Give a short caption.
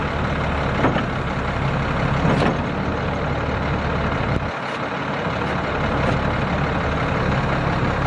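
Diesel engine of a 2002 International 4800 dump truck idling steadily, with a few short clanks and knocks from the front snowplow as it is angled.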